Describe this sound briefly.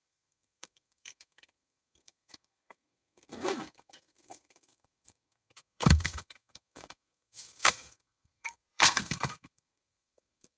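Camping gear being handled.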